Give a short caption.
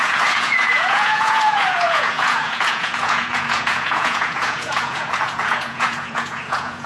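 A room full of people applauding and cheering.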